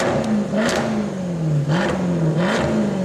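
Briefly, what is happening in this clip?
Range Rover Sport with a custom exhaust, revved hard in a string of quick blips, each rising and falling back to idle.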